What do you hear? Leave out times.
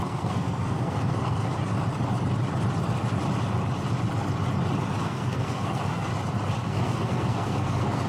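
Ex-NSW 44 class and 80 class Alco diesel-electric locomotives working under power as the ballast train departs: a steady heavy diesel drone, mixed with road and wind noise from a car driving alongside.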